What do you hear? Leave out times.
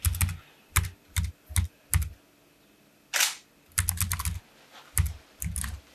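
Typing: irregular keystroke clicks, many with a dull thud under them, coming in uneven bursts of a few at a time.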